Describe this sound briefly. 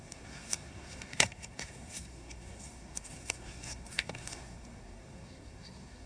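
Cardstock paper strips being handled, curled around a marker and set down on a cutting mat: faint scattered clicks and paper rustles.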